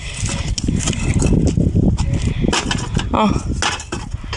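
Knocks and clatter from a dug-up metal rocket tail section being handled and shifted on the ground, several separate knocks, one of them sharper, nearer the end.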